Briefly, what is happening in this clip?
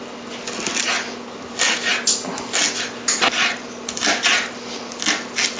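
Ceramic knife chopping nodding onions on a plastic cutting board: irregular sharp taps of the blade on the board, sometimes two or three in quick succession.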